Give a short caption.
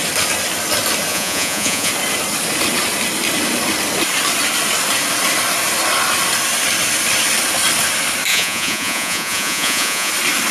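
Several battery-powered Plarail toy trains running on plastic track: a steady whir of small motors and a rattle of wheels on the track.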